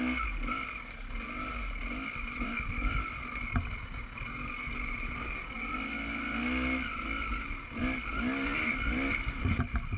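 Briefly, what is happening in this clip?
Off-road dirt bike engine revving up and dropping back again and again as the rider accelerates and shifts along the trail, with scattered sharp knocks from the bike over ruts and roots.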